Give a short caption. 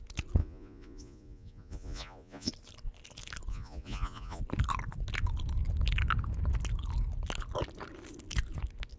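Chewing gum close to the microphone.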